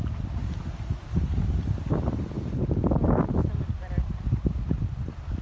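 Wind buffeting the microphone: a loud, uneven low rumble that swells and eases, with faint voices now and then.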